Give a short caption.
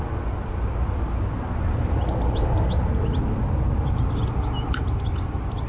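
Small birds chirping faintly over a low, steady rumble outdoors.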